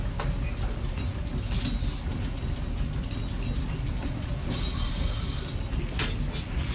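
Steady low rumble of the fishing boat's engine under way, mixed with wind on the microphone. A short high buzz comes about four and a half seconds in, followed by a single sharp click.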